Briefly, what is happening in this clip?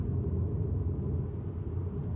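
Steady road and engine rumble inside the cabin of a car driving along a highway.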